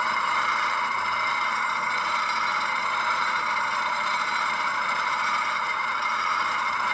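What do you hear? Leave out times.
Oil pump cover face held by hand against a spinning grinding wheel.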